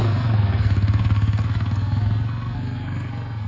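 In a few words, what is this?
motorcycle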